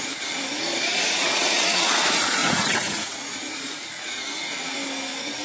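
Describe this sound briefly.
Radio-controlled off-road buggy driving on snow, its small motor running with a high, sliding whine as the throttle goes up and down.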